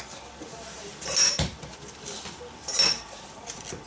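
Metal fluted cookie cutters clinking against the worktop as circles are cut from rolled icing: two sharp metallic clinks about a second and a half apart.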